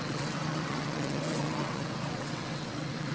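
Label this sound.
ambience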